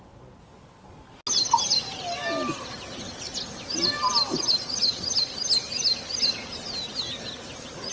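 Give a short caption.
Lion cubs calling.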